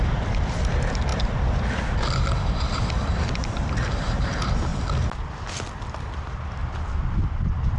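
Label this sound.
footsteps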